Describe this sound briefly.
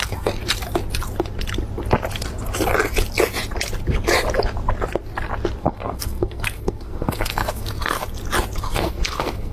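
Close-miked biting and chewing of a large Chinese blood sausage (xuechang) in a stuffed pork casing, in quick irregular mouthfuls throughout, over a steady low hum.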